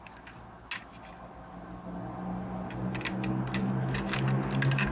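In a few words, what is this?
toy car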